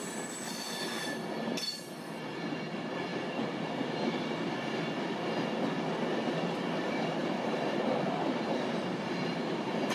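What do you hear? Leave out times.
Avanti West Coast Class 390 Pendolino electric train running past on the platform line: a steady rumble of wheels on rail under several high steady tones.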